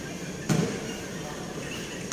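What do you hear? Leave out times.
A basketball bouncing on a hard court: about four separate, uneven thuds during play, with players' voices calling out in the background.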